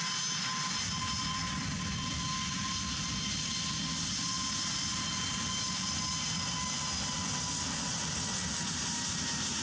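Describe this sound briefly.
Airbus A321neo's CFM LEAP-1A turbofans running at high thrust as the jet rolls down the runway for takeoff.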